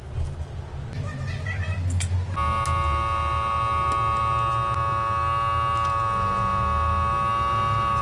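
A few light clicks of a screwdriver on the phone display's screws, then, about two seconds in, a steady electric buzz from a phone-screen separator machine's vacuum pump starts abruptly and holds unchanged.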